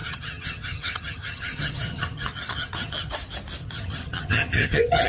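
A man laughing into a spinning electric fan, the blades chopping his voice into a rapid, even stutter. It grows louder near the end, with rising and falling pitch.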